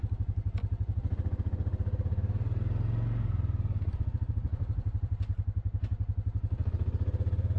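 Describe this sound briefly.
ATV engine running steadily with a low drone while the four-wheeler rides along a dirt trail.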